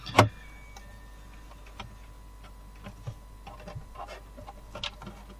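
Plastic laptop keyboard being pressed down into a Toshiba Satellite L650's chassis to seat it: a sharp click about half a second in, scattered lighter taps and clicks, and another sharp click near the end.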